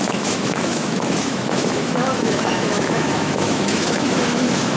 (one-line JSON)
{"title": "praha - namestirepubliky", "date": "2010-11-08 13:11:00", "description": "walking, prague sound", "latitude": "50.09", "longitude": "14.43", "altitude": "206", "timezone": "Europe/Prague"}